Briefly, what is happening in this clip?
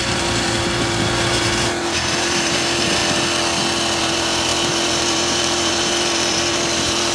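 Small electric motor of a homemade model pickup truck running with a steady whine.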